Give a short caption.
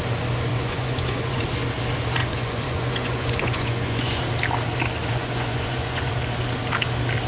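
A person chewing a mouthful of chicken dumpling, with small scattered mouth clicks, over a steady low hum.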